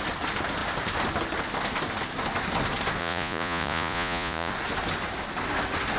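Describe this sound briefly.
Hailstones pelting down hard, a loud, dense, unbroken clatter of countless small impacts.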